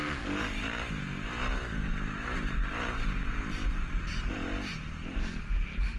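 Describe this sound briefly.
Kawasaki KX250F four-stroke single-cylinder dirt bike engine being ridden hard, revving up and falling back again and again through the gears, with other dirt bikes running close by. Heard through a helmet-mounted microphone, with a steady low rumble of wind.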